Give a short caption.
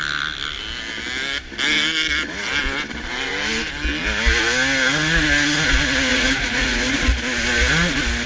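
A 2005 Suzuki RM250 two-stroke motocross bike's engine, heard up close from the bike, revving up and down continuously as it is raced over a dirt track.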